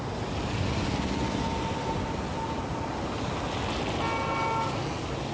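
Road traffic passing on a wet road, a steady wash of tyre and engine noise, with a short vehicle horn toot about four seconds in.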